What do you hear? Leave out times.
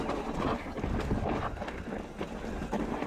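Mountain bike riding down a loose, rocky trail: tyres crunching over stones and the bike rattling, with frequent sharp knocks as it hits rocks.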